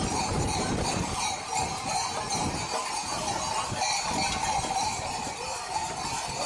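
Large metal bells worn by the fur-costumed Babari, clanging continuously and irregularly as the men walk and jostle along.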